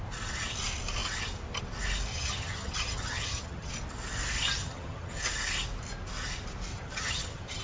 Kirkegade, Struer, Danmark - Two men raking gravel and fallen leaves in the graveyard
Two men raking gravel and fallen leaves in the graveyard.